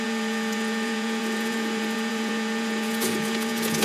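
Steady electrical hum, with a few faint rustles near the end.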